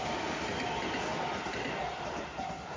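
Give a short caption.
A Tobu Skytree Line commuter train passing over a level crossing, its wheels clattering on the rails.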